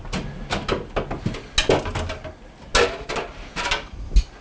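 Glass shelves of a Samsung French door refrigerator being lifted out and slid free of their rails: a run of small clicks and knocks, a sharp clack about one and a half seconds in, short scraping slides, and a louder knock near the end.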